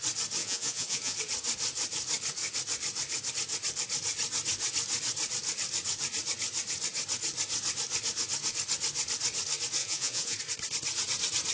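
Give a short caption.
Hand-drill spindle spun fast between the palms, its tip grinding into a goldenrod gall hearth.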